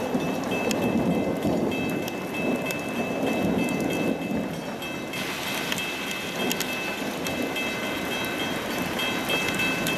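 Heavy rain pelting the car, with many small drop impacts, and a deep rumble that is strongest in the first half. From about halfway, faint steady high-pitched tones join in.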